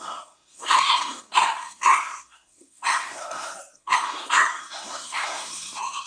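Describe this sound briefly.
Several small dogs barking and yapping rapidly and almost without a break at a remote-control toy car, high-pitched and agitated, with a couple of brief lulls.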